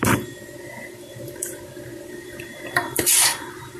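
Handling noises as beaten egg mixture is poured from a clear plastic container into a baking pan: a sharp click about a quarter second in, a few light ticks, and a brief rustle about three seconds in.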